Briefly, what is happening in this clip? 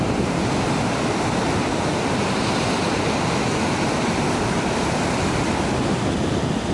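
Surf breaking on a rocky shore: a steady, unbroken wash of wave noise.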